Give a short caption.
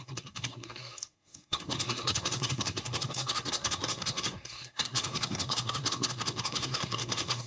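Lottery scratch-off ticket being scratched with a small metal tool, the edge scraping the latex coating off the card in quick continuous strokes. Short pauses break the scratching.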